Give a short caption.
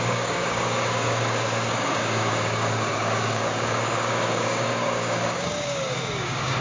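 Diesel engine of a John Deere farm tractor running hard at a steady pitch as it pulls a weight sled in a tractor pull.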